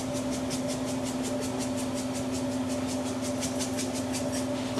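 Salt shaker shaken over tater tots on a wire tray, a quick regular series of faint ticks, about four shakes a second, that dies away near the end. A steady low appliance hum runs underneath.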